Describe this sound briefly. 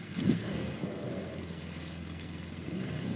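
Polaris RZR side-by-side's engine running and revving unevenly as its front wheels push against and climb onto a fallen log.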